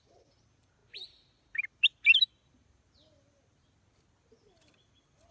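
Black-crested bulbul singing one short phrase of quick whistled notes, a little over a second long, starting just over half a second in.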